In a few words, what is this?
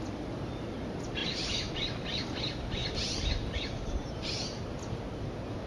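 bird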